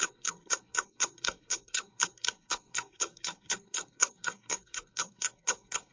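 Fast, even ticking like a clock, about four crisp ticks a second.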